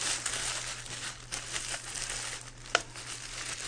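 Clear plastic bag crinkling and rustling as it is handled and pulled off a CPU cooler's pump block, with one sharp crackle about three seconds in.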